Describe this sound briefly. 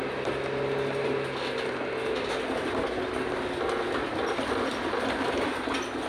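Inside a Mercedes-Benz Citaro O530 city bus on the move.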